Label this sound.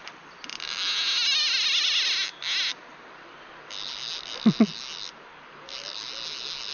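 fishing reel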